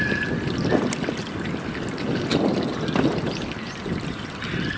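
Steady trickle of water.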